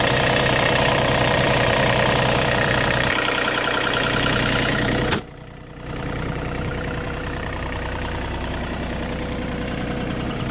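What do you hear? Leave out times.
John Deere 35D mini excavator's Yanmar three-cylinder diesel engine idling steadily.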